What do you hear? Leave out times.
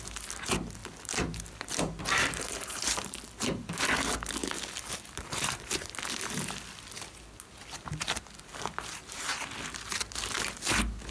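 Slime mixed with foam beads being kneaded, pressed and stretched by hand, giving irregular crackles and pops in clusters with a few short pauses.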